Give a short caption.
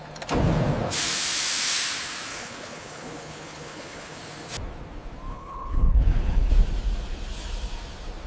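Ship's boiler valve opened: a low machinery hum.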